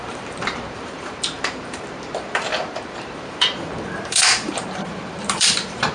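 Snow crab leg shells cracking and snapping as they are broken open with a handheld shell cracker and by hand: a string of sharp clicks, with two loud cracks in the second half.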